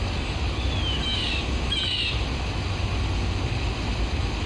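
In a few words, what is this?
blue jay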